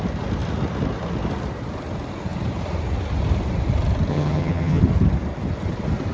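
Wind buffeting the microphone as a johnboat runs under outboard power across light chop, the motor and the water on the hull mixed into a steady low rumble with gusty surges.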